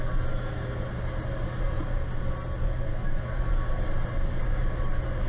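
Room tone: a steady low hum with a faint hiss, and no distinct events.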